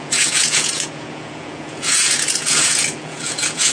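Pennies rattling and clinking against the metal of a Brandt 695 coin sorter's coin tray, in three bursts of clatter, over a low steady hum.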